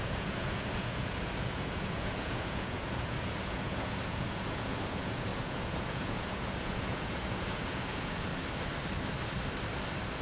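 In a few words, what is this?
gas venting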